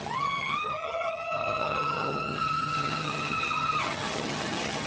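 Splash Mountain log-flume riders screaming over rushing water: one long high scream held for about four seconds, and a shorter, lower scream overlapping it near the start.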